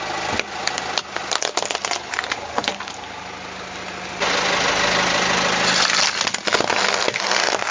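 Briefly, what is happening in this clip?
A car tyre rolling slowly over plastic toys and plastic bottles and crushing them, with about five bursts of cracking and snapping over the steady sound of the car's engine idling.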